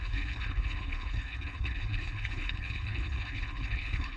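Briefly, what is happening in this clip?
Steady, loud wind rumble on an action camera's microphone from a track bicycle ridden at race speed, with the hum of the bike rolling underneath.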